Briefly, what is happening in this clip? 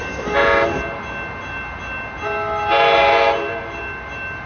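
Amtrak Surfliner cab car horn, a multi-tone air horn chord, sounding a series of blasts. The first few blasts come over the low rumble of a passing train. After an abrupt cut, a longer run of blasts sounds as the train approaches a grade crossing.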